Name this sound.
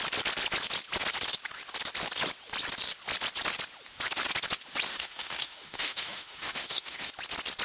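power tool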